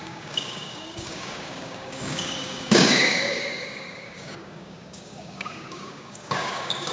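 Badminton rally on an indoor court: sharp racket hits on the shuttlecock, the loudest about two and a half seconds in, with short high squeaks of shoes on the court mat and a few calls from the players, echoing in the large hall.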